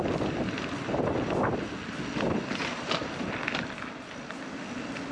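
Wind buffeting the microphone of a moving bicycle, rushing in uneven gusts that ease off somewhat about halfway.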